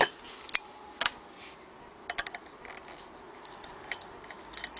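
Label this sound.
metal parts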